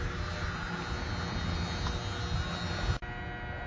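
Steady outdoor rumble of road traffic while walking. About three seconds in it cuts off sharply to a quieter, steady electrical hum inside a tiled restroom.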